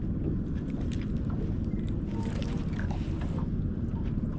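Wind buffeting the microphone in a steady low rumble, with a few faint ticks over it.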